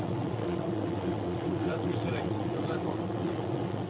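Winery machinery running with a steady, low hum.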